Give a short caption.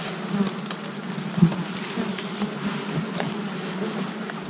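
Forest insects buzzing steadily.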